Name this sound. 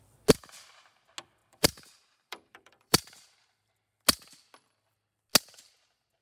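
pistol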